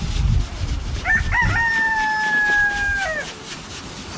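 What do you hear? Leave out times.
A rooster crowing.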